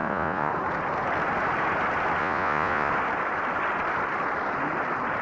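Studio audience applauding steadily, a dense clatter of many hands, heard on a 1938 live radio broadcast recording.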